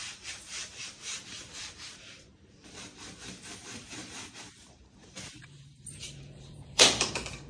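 Rhythmic scrubbing strokes, about four a second, in two runs with a short pause between, then a single loud knock about seven seconds in.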